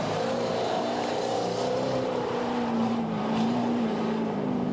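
Range Rover Classic's 4.7-litre V8 engine labouring under load off-road, its pitch slowly rising and falling as the throttle is worked.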